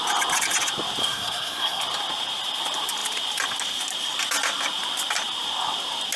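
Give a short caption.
Scattered light clicks, clinks and knocks of a wooden board and tools being handled on a workbench.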